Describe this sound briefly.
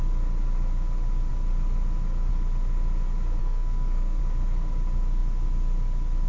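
Steady low hum with hiss and a thin, high, steady whine, unchanging throughout.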